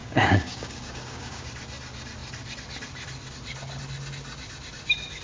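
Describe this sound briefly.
Fine-grit sandpaper being rubbed by hand, under the fingertips, across wet automotive clear coat: a steady rubbing, scratchy sound.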